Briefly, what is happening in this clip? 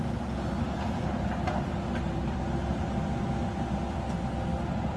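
JCB backhoe loader's diesel engine running steadily under load while the backhoe arm digs, with a few sharp knocks from the arm and bucket.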